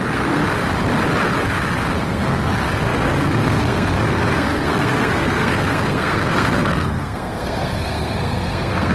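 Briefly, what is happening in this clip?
Propeller engine of a skydiving jump plane, a steady low drone heard from inside the cabin.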